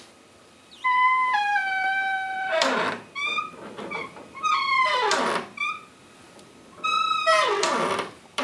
Delpinova ulica, Nova Gorica - door